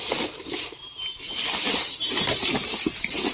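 A fabric bedsheet being unfolded and shaken out by hand: soft rustling swishes that come and go, with a few light clicks of handling.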